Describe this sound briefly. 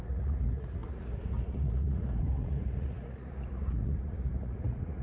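Wind buffeting the microphone: a low, uneven rumble that rises and falls in gusts.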